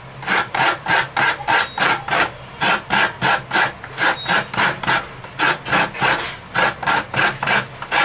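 A halved coconut being scraped against a coconut grater blade, its flesh rasped out in quick even strokes of about three a second, with a brief pause about two-thirds of the way through.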